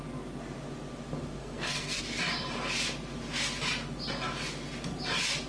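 Spatula scraping across a non-stick frying pan in several short bursts as it is worked under a baghrir to lift it, over a steady low hum.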